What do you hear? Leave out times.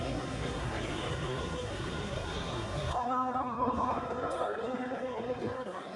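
Crowd chatter outdoors over a low rumble from slow-moving cars.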